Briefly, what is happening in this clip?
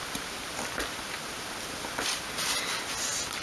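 Flathead screwdriver tip digging and scraping into a thin wooden miniature door to age it with dents and cracks: a few faint, scattered clicks and scratches.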